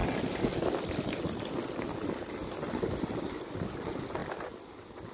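CP diesel multiple unit UDD 0466 running as it pulls away on the track, a steady rumbling noise that fades over the last second or so.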